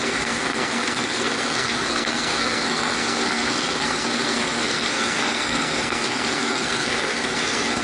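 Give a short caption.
Lemon garlic butter sauce bubbling and sizzling steadily in a skillet around a pan-seared halibut steak, with faint scattered pops over a steady low hum.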